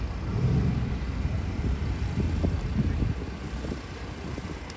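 Low, uneven rumble of outdoor street noise, easing a little after about three seconds.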